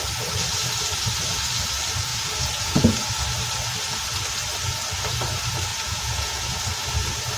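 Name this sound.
frying food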